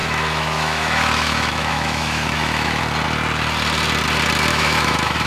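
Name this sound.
excavator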